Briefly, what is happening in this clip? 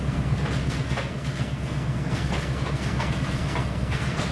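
Steady low drone of a ship's engines, heard aboard an offshore rescue vessel in heavy seas, with frequent irregular knocks and rattles over it.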